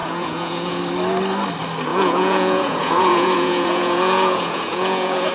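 Formula Student race car's engine running under throttle through tight cone turns, its pitch holding and then dipping briefly about two seconds in and again near five seconds as the throttle comes off and goes back on.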